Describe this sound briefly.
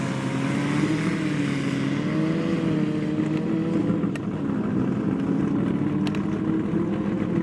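Land-speed racing vehicle's engine running hard on the salt flats, its pitch wavering up and down.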